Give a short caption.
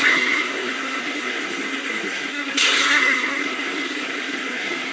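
Mobile crane's engine running steadily with a low drone as it holds the load.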